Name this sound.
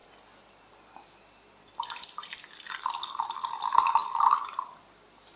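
pouring liquid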